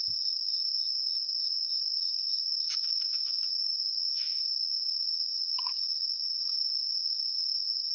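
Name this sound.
crickets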